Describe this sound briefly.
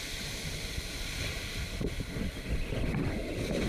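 Wind buffeting the microphone over the wash of small waves breaking on a pebble beach.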